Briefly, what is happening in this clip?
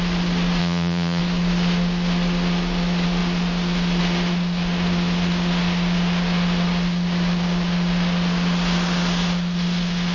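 A steady low hum: one unchanging low tone, with a faint hiss beneath it.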